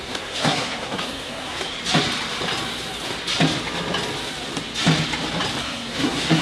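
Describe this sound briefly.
Bosch SVB 2500 vertical form-fill-seal bagger, fed by an Ishida 14-head weigher, running a popcorn bagging cycle at about 40 bags a minute.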